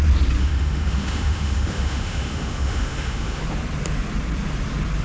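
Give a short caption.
Steady low rumble of a paint spray booth's ventilation.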